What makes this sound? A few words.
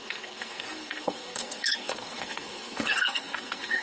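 paintbrush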